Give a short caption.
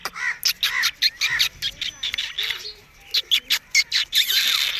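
Rose-ringed parakeet chirping and calling in short, sharp notes.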